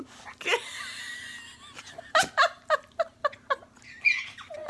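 A baby laughing in a string of short, rhythmic bursts, starting a little over two seconds in, after a brief vocal sound near the start.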